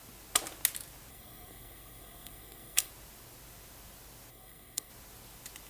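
A few sharp clicks of small hand tools and wire against a metal amplifier chassis as heater wires are fitted to the tube sockets: two close together about half a second in, one at three seconds and a fainter one at five, over a faint low hum.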